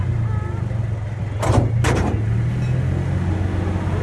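Steady low hum of a moving train heard from on board. About two seconds in come two short hissing bursts of noise close together.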